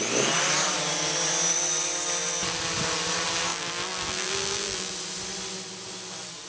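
DJI Mavic Pro quadcopter's four motors and propellers spinning up for takeoff with a rising whine, then a steady buzzing hum as it flies overhead, fading somewhat near the end. The repaired drone is running and flying normally.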